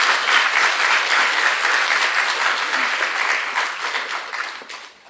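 An audience applauding, with many hands clapping together; the clapping dies away near the end.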